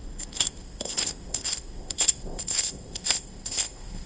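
Metal tweezers drawn lightly across the faceted stones of a lemon-yellow Bohemian crystal brooch, giving a run of about a dozen faint, high, glassy clinks at uneven intervals: the 'singing' of the crystal.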